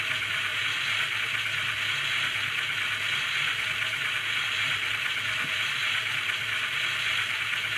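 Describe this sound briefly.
Helicopter turbine-and-rotor running sound produced by an HO-scale DCC model UH-1H Huey.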